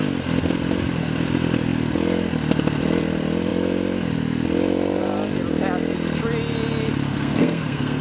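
KTM 350 EXC-F enduro bike's single-cylinder four-stroke engine, running under load over a rocky dirt trail, its pitch rising and falling several times as the throttle opens and closes.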